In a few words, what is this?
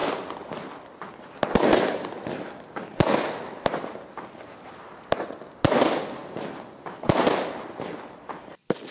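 fireworks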